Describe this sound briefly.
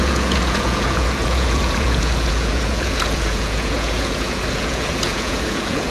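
Steady rush of water at a canal spillway.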